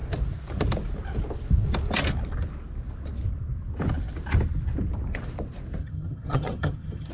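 Irregular clicks and knocks of fishing gear being handled aboard a plastic kayak, rods and tackle bumping the hull and holders, over a steady low rumble of wind on the microphone.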